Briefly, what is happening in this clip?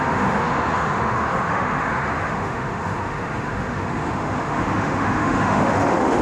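Road traffic: cars passing one after another, their tyre and engine noise swelling up and fading away.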